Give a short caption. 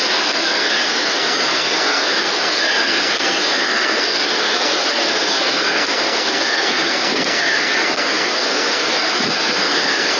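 Steady rushing of a flooded river in full spate.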